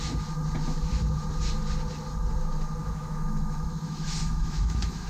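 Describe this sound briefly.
Steady low mechanical hum of a motor yacht's onboard machinery, with a few faint soft knocks.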